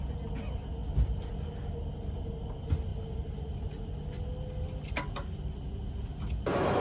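Low, steady rumble inside a Shinkansen car running slowly into the station, with a thin high whine and a faint tone that slowly rises, broken by a few light clicks. About six and a half seconds in it gives way suddenly to a louder, even hiss of platform ambience beside the standing train.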